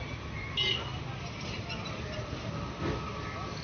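Steady street traffic rumble under people talking, with a brief sharp high-pitched sound about a second in.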